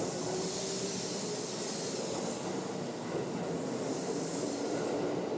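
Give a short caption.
Kintetsu 9200 series electric train with field-chopper-controlled DC traction motors, running and heard from on board.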